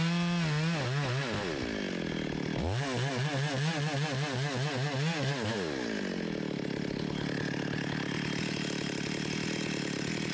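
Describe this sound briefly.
Two-stroke chainsaw cutting through a rain tree trunk, the engine held at high revs under load with brief dips.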